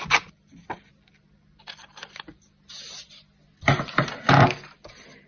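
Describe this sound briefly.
Scissors cutting paper.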